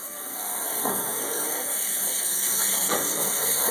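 Water spraying from a hand-held hose sprayer onto a dog's coat: a steady hiss that builds over the first second and then holds.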